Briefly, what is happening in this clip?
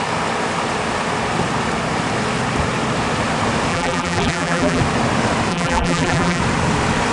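Wind rushing over the microphone of a camera carried by a parasail rider, with a motorboat's engine and the churn of its wake underneath.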